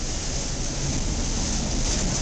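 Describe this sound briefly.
Wuppertal Schwebebahn suspended monorail car running past a station platform: a rumble and hiss of its steel wheels on the overhead rail.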